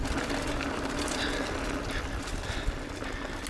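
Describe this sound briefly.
Mountain bike riding fast down a dirt trail.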